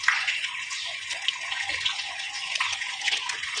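Water running steadily, an even rushing hiss like a pipe or tap pouring into a shallow concrete pond, with a few faint small ticks or splashes.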